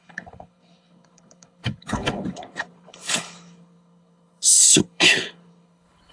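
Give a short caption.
Clicks and knocks of the ignition key and start button being worked in a 2010 Volvo V70 whose battery is flat, so the engine does not crank.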